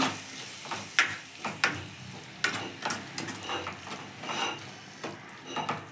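Steel ladle stirring mutton liver pieces through thick masala in a frying pan, scraping and knocking against the pan at irregular strikes about once a second.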